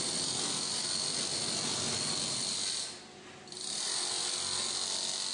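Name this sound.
power tool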